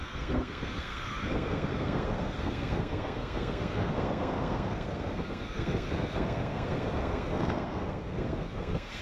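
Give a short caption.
Heavy wind buffeting on the microphone while riding a Yamaha NVX scooter at speed, with the rush of the ride and traffic under it.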